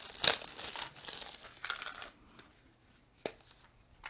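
Plastic bag crinkling as a remote control is unwrapped from it, with a sharp click about half a second in. After about two seconds it goes quieter, with light handling and a couple of short clicks near the end.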